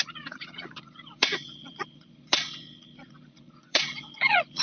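Hammer blows on a steel drift bar set on the kingpin of a Hino EF750 truck's steering knuckle, driving the kingpin: four sharp metallic clangs about a second apart, each with a brief ring.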